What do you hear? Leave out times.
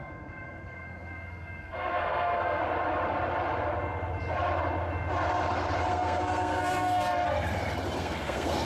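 A railway crossing bell rings steadily and rapidly while the crossing lights flash and the gates are down.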